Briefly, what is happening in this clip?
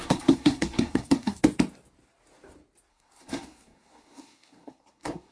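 Hands patting and slapping thin flatbread dough flat on a cloth-covered pad before it goes into the tandoor.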